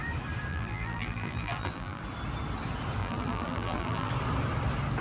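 A motor vehicle's engine rumbling, growing a little louder toward the end, with a few light clicks.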